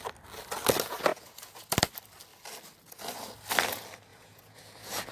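Footsteps crunching through dry leaves and twigs: irregular crackles and crunches, with one sharp snap about one and a half seconds in.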